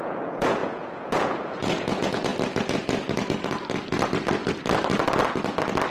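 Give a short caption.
Fireworks heard close to the launch tubes.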